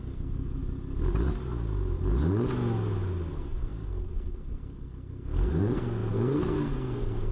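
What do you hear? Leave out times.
Audi RS3 8P's turbocharged 2.5-litre five-cylinder engine idling through a non-resonated Milltek exhaust with secondary decats, blipped again and again while parked; each rev rises sharply and falls back to idle.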